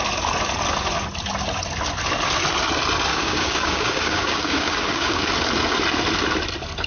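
Water pouring steadily from a tap into an aluminium basin, turned off near the end.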